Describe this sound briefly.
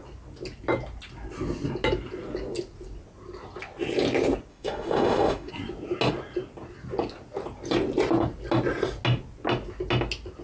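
Spoons and chopsticks clicking and scraping against ceramic bowls while eating, with several loud slurps of glass noodles and hot pot broth.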